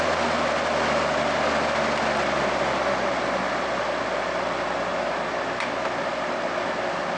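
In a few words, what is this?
electric fan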